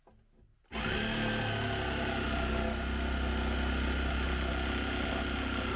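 A cordless power tool starts up about a second in and runs steadily at full speed against an old wooden stair tread, with a constant high whine over a low motor hum.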